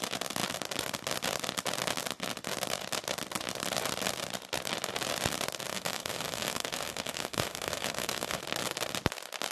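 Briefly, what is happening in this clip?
Crackling fountain firework burning steadily: a continuous hiss of sparks over dense, rapid crackling pops.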